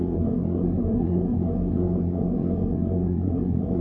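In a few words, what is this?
motorcycle engine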